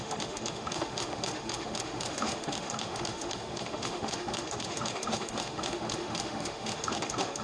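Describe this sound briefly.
Electric sewing machine running steadily at speed, a fast, even clatter of needle strokes as it stitches thread painting into needlepoint canvas.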